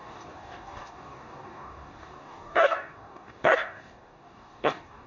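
A dog barking three times, short sharp barks about a second apart, starting about halfway through, the first two the loudest.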